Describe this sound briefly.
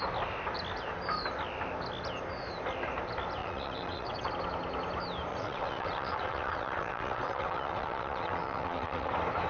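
Birds singing as a steam train approaches.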